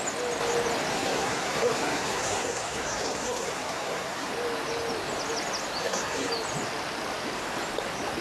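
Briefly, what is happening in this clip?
Shallow river water flowing steadily over rocks.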